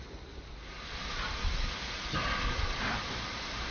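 Victorian Railways R class steam locomotive R761 hissing steam from its cylinder drain cocks, getting louder about a second in, with several short, louder rushes of steam.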